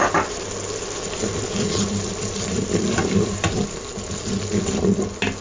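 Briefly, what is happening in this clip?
Tomato and garlic-ginger paste frying and sizzling in a pot as a wooden spoon stirs ground spices into it, with a few knocks of the spoon against the pot.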